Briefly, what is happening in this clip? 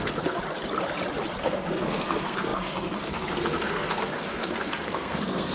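River current flowing steadily past the bank.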